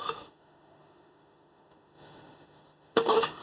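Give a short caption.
Steel serving spoon scraping and knocking against a stainless steel bowl while cooked basmati rice is scooped out.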